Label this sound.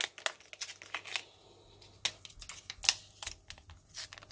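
rustling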